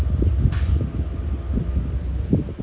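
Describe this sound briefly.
A tugboat's diesel engines heard inside the wheelhouse as a steady low rumble.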